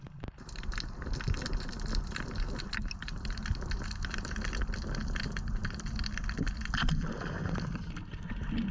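Underwater sound through a camera housing: a steady low rumble with many scattered clicks and crackles, and one loud sharp clack about seven seconds in as a band-powered speargun fires its shaft.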